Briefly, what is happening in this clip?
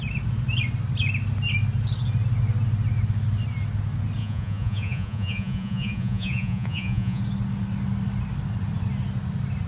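Small birds chirping in short scattered notes over a steady low hum.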